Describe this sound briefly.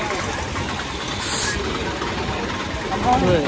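Street ambience: indistinct voices of passers-by over a low, steady rumble.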